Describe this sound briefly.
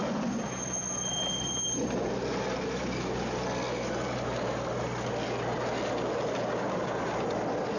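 Miniature ride-on railway train rolling slowly past, its steel wheels rumbling steadily on the narrow-gauge track.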